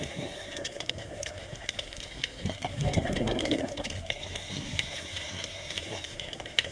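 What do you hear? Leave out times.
Scuba diver breathing through a regulator underwater.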